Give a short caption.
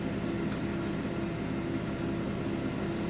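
Vehicle engine running steadily: a low drone with a slight regular pulsing.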